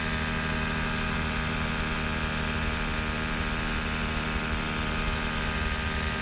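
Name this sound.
aircraft engine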